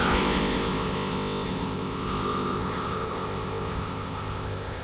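Steady rush of wind and road noise on a camera riding with road cyclists, over a steady low hum.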